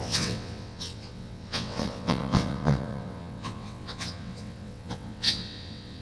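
Scattered sharp plastic clicks and knocks as a plug-in test lamp is handled and its plug pushed into a wall socket, the loudest click about five and a half seconds in, over a steady low hum.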